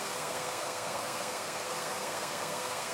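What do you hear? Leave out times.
Steady, even hiss of background noise with a faint constant hum, unchanging throughout.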